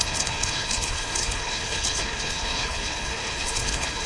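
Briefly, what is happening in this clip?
Computer keyboard being typed on in short runs of key clicks, over a steady whine of several tones that the computer itself is making.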